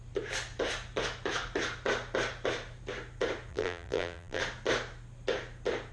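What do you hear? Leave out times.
Vinyl squeegee rubbed back and forth over layered adhesive vinyl on its backing sheet, burnishing the decal's colour layers down together.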